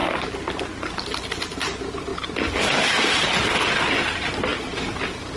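Crunching and chewing of a crisp Flackers sea-salt flaxseed cracker: a string of dry crunches and clicks, with a sharper crack about two seconds in and a denser run of crunching around three seconds.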